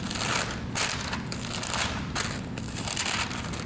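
Thin Bible pages being leafed through: several short papery rustles about a second apart.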